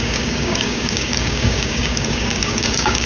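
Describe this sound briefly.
Thin-shaved ribeye coated in cornstarch frying in hot oil in a nonstick skillet: a steady sizzling hiss with scattered pops and crackles.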